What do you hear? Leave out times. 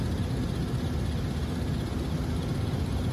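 Helicopter engine and rotor noise heard from inside the cabin by an open door: a loud, steady drone with a constant hum over a heavy low rumble.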